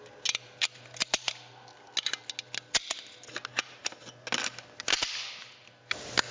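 Sharp metallic clicks and clacks at uneven intervals as a submachine gun is handled, over a steady low hum.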